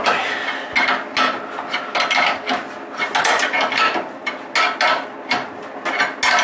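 Open-end spanner clicking and scraping on a brass pipe fitting in short, irregular strokes as it is repeatedly repositioned and turned, tightening the diesel supply line onto a stove's fuel metering valve.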